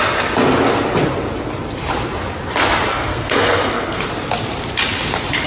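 A string of irregular sharp knocks and thuds, about a dozen, the loudest near the start and about a second and three seconds in, over a steady background din.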